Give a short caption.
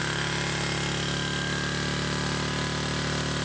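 Portable fire pump's engine running loud and steady under load.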